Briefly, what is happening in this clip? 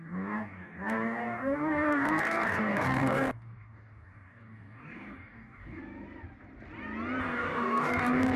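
Off-road competition 4x4s accelerating hard along a dirt track. Their engines rev higher and grow louder as each one approaches and passes. The sound is a string of short passes, each cut off abruptly.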